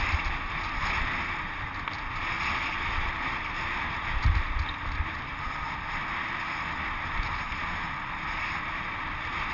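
Wind rushing over a mountain bike rider's camera microphone at speed, with low, irregular rumbling and knocks from the bike running over a rough dirt singletrack; one stronger knock about halfway through.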